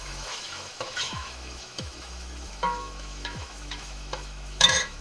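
Chopped onions sizzling in oil in a pot while a spoon stirs them. The spoon knocks against the pot roughly once a second, with the loudest knock near the end.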